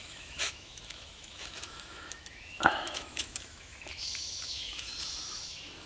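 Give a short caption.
A few light, sharp clicks and knocks of small titanium grill tongs against a little frying pan as food is picked up and eaten, over a quiet outdoor background.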